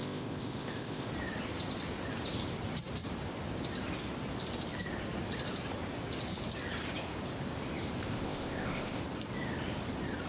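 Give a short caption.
A steady, high-pitched insect drone on one unbroken tone, with faint short downslurred bird calls here and there.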